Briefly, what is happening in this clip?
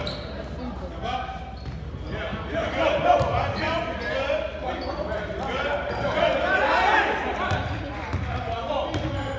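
Basketball bouncing on a hardwood gym floor during play, with voices of players and spectators through the whole stretch, echoing in a large hall.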